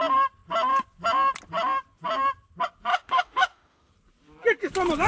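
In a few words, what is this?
goose honks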